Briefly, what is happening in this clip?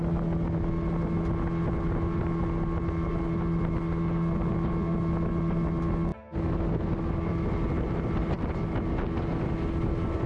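Small boat's engine running steadily under way, a constant hum with wind buffeting the microphone.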